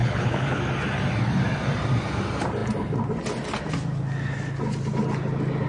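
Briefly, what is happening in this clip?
A drain jetter's engine runs steadily while high-pressure water hisses from the jetting hose working down a blocked interceptor drain, with a few sharp knocks from the hose.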